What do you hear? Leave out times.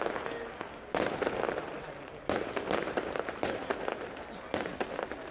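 Aerial fireworks display.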